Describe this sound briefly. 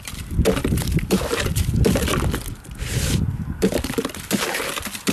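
Ratweiler knife with a thin reground edge chopping a block of ice on a wooden board: a dozen or more sharp chops at uneven intervals, some in quick runs, with the ice cracking and breaking into chips.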